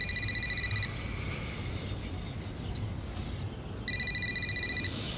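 Telephone ringing: two trilling rings, each about a second long, about four seconds apart.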